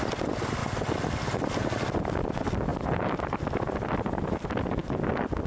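Wind buffeting the microphone of a moving bike: a loud, rough rush of noise that gusts and flutters rapidly, heaviest in the low range.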